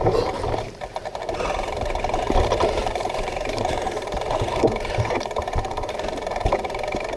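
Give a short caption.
Rumbling wind and handling noise on a moving camera while mountain bikes are pushed uphill on foot over leaf litter.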